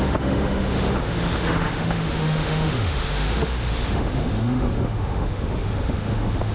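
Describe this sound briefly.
Jet ski engine running under way, its pitch dropping and climbing again several times as the throttle is eased and opened, over a steady rush of water and wind.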